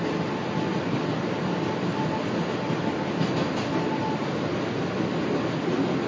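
Steady running noise of a New York City N subway train heard inside the car: a continuous rumble of wheels and car body, with a faint whine coming and going.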